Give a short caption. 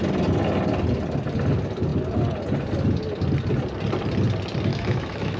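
Steel roller coaster train rumbling over the crest of the lift hill and into the first drop, with wind buffeting the rider's microphone in an irregular, low rush.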